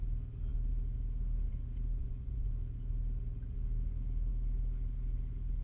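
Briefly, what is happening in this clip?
Nissan Patrol's engine idling steadily, a low even rumble heard from inside the cabin.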